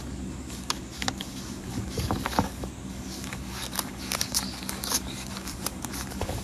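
Paper and a plastic sleeve rustling as they are handled, with scattered small clicks and taps over a faint steady hum. A denser rustle comes about three and a half to four and a half seconds in.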